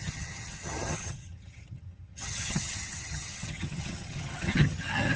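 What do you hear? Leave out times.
GT85 water-dispersant aerosol spraying into an electrical connector in two hissing bursts.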